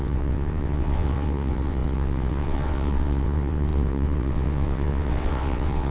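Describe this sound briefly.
A car driving along a road: a steady low rumble of road and tyre noise.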